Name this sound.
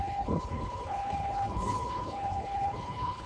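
siren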